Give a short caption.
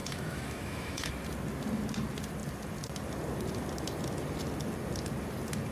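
Low, steady background rumble with scattered faint clicks and crackles at irregular intervals.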